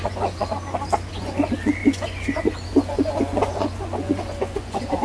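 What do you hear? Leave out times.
Chickens in a mixed flock clucking and calling on and off, over a low steady hum.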